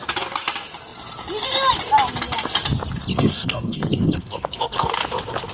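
Footsteps of running shoes on asphalt, irregular short scuffs and taps, with a voice calling out wordlessly in the background.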